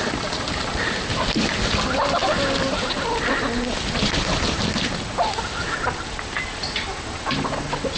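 Flock of domestic chickens clucking in short, scattered calls, with a few light knocks.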